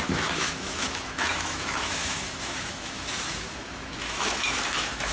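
Plastic bubble wrap and bagging crinkling and a cardboard box rustling as office-chair parts are handled and unpacked, coming and going with a few sharper crackles.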